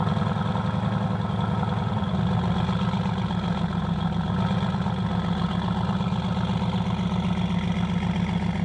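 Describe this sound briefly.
Mercedes-AMG GT S's twin-turbo 4.0-litre V8 idling steadily.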